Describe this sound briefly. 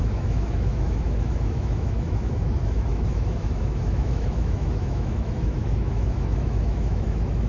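Churning sea water rushing steadily, a constant deep rumble under a softer hiss with no separate wave breaks.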